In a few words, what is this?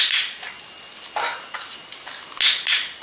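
clicker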